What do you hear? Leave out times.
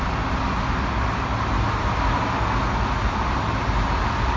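Steady street traffic noise: cars passing on a wide road, a constant hum of engines and tyres with a low rumble underneath.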